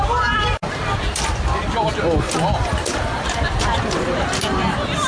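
Distant shouts and calls from rugby players and spectators, too far off for words to be made out, with scattered short knocks. The sound drops out for an instant about half a second in.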